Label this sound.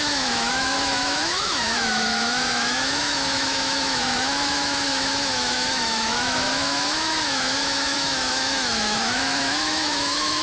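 drone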